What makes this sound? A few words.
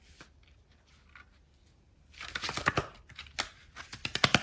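book pages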